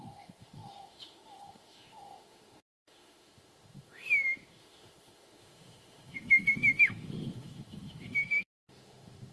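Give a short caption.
Wild birds calling.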